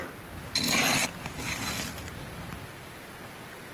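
A short scrape of a tool digging into dry, gravelly sand about a second in, followed by a fainter rustle of grit that dies away by about two seconds.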